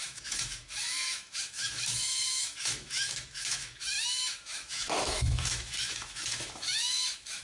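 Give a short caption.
LEGO Mindstorms EV3 Rubik's-cube-solving robot at work: its electric motors whine up and down in quick short spins as the cube is turned and flipped.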